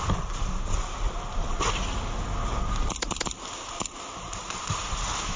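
Airsoft gun shots: a quick burst of four sharp cracks about two and a half seconds in, then a single shot about a second later, over the low rumble of the player moving with the gear.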